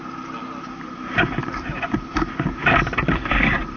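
Honda CB750 air-cooled inline-four motorcycle engine idling steadily. From about one and a half seconds in, it is drowned by a louder, uneven rumble and rustle.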